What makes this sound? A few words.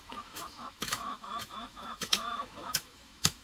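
hoe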